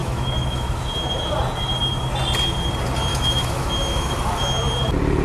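Petrol pump dispensing fuel, a steady high whine over a rumble of traffic; about four and a half seconds in it cuts to a louder motorcycle engine.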